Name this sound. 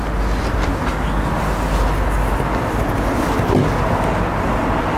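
golf swing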